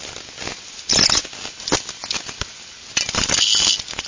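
Glacern steel milling vise being set down and slid on the mill's cast-iron T-slot table: scattered metal clinks, a short scrape about a second in and a longer rasp near the end.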